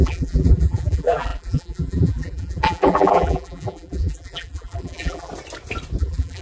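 Water splashing and dripping with small knocks as live bait fish are handled on a wooden boat, then a short louder burst about two and a half seconds in.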